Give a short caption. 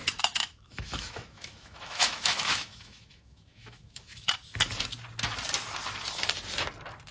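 A hand rubbing rice paper down onto a painted gel printing plate, a dry papery rustle in irregular strokes that transfers the paint to the paper.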